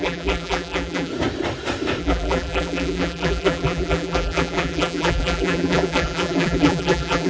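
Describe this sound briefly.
SER O1 class 0-6-0 steam locomotive No 65 working a train past at close range.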